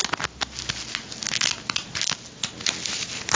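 Close handling noise: irregular sharp rustles and scratches of something brushing and rubbing right against a handheld device's microphone as it is moved.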